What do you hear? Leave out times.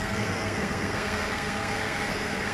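A DJI Phantom 2 quadcopter's four electric motors and propellers whine steadily, heard close from the camera mounted on the drone.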